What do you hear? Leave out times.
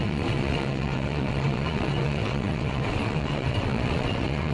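Narrow-gauge park railway train running steadily, heard from inside an open-sided passenger carriage: continuous rumble of wheels on the rails and the moving car.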